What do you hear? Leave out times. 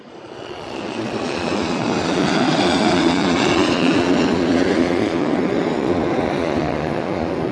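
Small twin-engine turboprop plane passing low overhead on approach.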